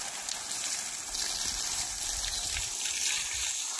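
Garden hose spraying water, its end partly covered by a finger to make a fan of spray: a steady hiss of water falling on wet soil and puddles.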